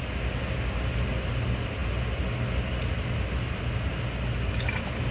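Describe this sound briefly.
Steady low machine rumble, with a few light clicks and knocks as the metal pump plate and fittings are handled.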